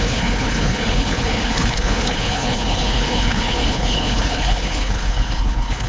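Steady low rumble and hiss of a car waiting at a standstill, with its fan or engine running, and a few faint clicks and taps.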